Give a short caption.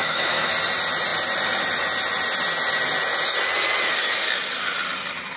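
Circular saw cutting through a wooden board, its motor whining steadily under load.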